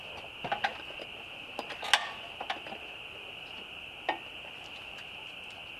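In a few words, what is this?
window installation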